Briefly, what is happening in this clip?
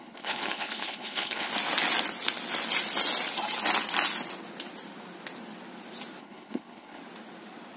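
A cardboard box being opened by hand and a bulb drawn out of its paper wrapping: rustling, crinkling and scraping of paper and card, with a few sharp clicks.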